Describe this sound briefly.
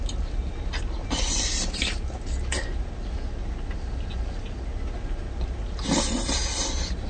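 Close-up chewing and lip-smacking of a person eating saucy spicy pork ribs: a run of small wet clicks.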